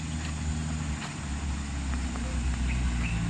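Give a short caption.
A diesel engine running steadily with a low hum, its pitch shifting slightly a couple of times, and a few faint short high chirps over it.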